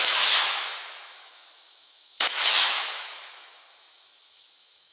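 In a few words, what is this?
pistol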